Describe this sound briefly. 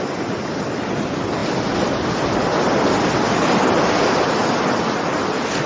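Ocean surf: waves breaking and washing ashore.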